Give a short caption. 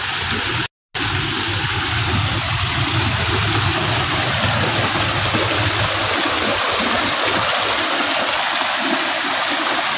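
A small stream running and splashing down low cascades over mossy rocks, a steady rushing of water.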